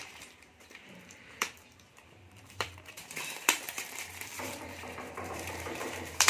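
Foil-lined paper wrapper crinkling and tearing as it is peeled open by hand, with several sharp crackles, the loudest near the end.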